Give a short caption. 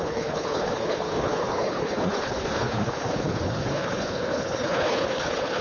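Hexacopter in flight: six Multistar Elite 2204 2300KV brushless motors spinning Gemfan three-blade 5-inch props, a steady loud whine over rushing air.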